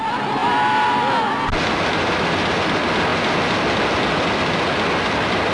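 Newspaper printing press running: an even, steady rushing noise that starts abruptly about one and a half seconds in, after a few faint gliding whistle-like tones.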